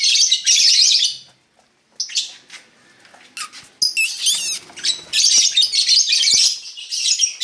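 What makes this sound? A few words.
lovebird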